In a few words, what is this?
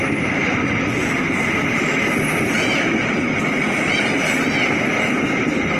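train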